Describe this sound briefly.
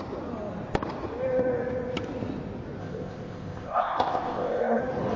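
Tennis rally.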